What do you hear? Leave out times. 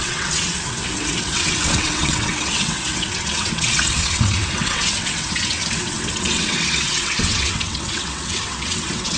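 Kitchen tap running steadily into a stainless steel sink while small fish are rinsed under it, water splashing off hands and fish.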